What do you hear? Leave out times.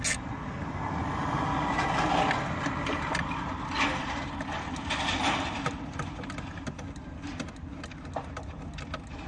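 Sharp metallic clicks and taps of a nut driver and socket working the mounting bolts behind a car's touchscreen display, coming in clusters.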